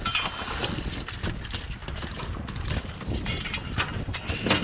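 A freshly landed Spanish mackerel thrashing on a boat deck: irregular knocks and thuds over a steady low rumble.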